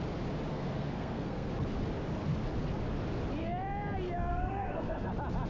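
Whitewater rapids rushing loudly around a raft as it runs through the waves. A little past halfway, people on the raft start shouting and whooping over the water.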